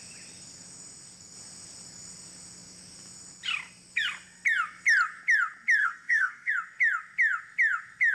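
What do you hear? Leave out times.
A male Wilson's bird of paradise calls a loud series of about a dozen sharply down-slurred notes: two spaced notes.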